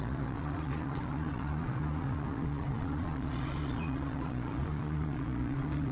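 A steady low hum runs throughout, with a few faint clicks about a second in and a short hiss about three and a half seconds in.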